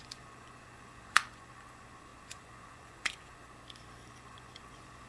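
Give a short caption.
Plastic parts of a suction-cup camera mount clicking and knocking as they are handled and fitted together, with scattered sharp clicks, a few quick runs of clicks and a short scraping rustle late on. A faint steady hum sits underneath.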